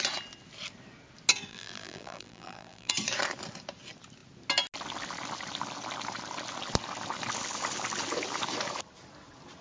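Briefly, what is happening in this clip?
Fish curry sizzling and bubbling in a metal kadhai while a metal spatula stirs it, with sharp clinks and scrapes of the spatula against the pan.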